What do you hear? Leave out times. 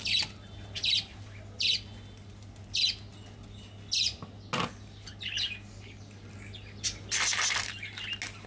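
Plastic sweet wrappers crinkling and rustling in the hands in short bursts as the packets are opened.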